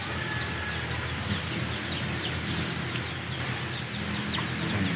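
Chickens in a backyard pen: faint, scattered short chirps over a low, steady hum, with a brief rustle about three and a half seconds in.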